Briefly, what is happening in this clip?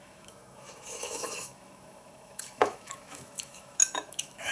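Chopsticks, bowl and cup clinking during a meal: a handful of sharp taps and knocks, with a couple of short scraping or sipping sounds between them.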